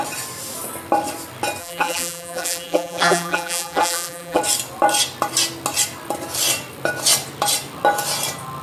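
Wooden spatula scraping and knocking against a non-stick pan as flour is scraped out into a steel bowl: irregular light knocks and scrapes, two or three a second.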